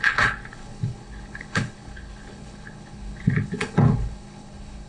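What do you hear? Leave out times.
Mobile phones and their plastic parts handled on a workbench: irregular sharp clicks and light knocks, a few louder ones, over a faint steady hum.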